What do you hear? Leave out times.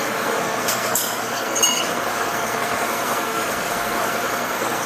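Metal-turning lathe running with a large metal workpiece spinning in its chuck: steady machine noise with faint high tones, broken by a few sharp metallic clinks.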